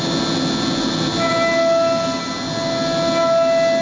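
MultiCam CNC router spindle cutting a plywood sheet: a steady machine noise with a whine that comes in about one and a half seconds in and holds.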